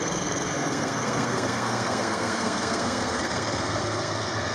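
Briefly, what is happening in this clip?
Sikorsky S-64 Air-Crane heavy-lift helicopter approaching and passing low overhead: turbine whine over the beat of its rotor.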